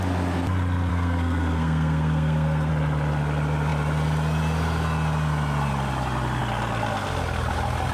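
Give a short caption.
4x4 engine running and revving under load during a mud recovery on a tow line.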